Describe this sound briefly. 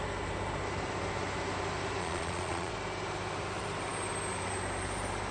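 Heavy wheeled tractor's diesel engine labouring under load as it tries to drive out of deep muddy water, its wheels churning water and mud.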